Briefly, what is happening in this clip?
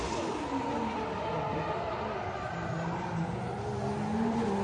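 Two high-powered cars drifting past one after the other, their engines revving hard up and down with tyre squeal.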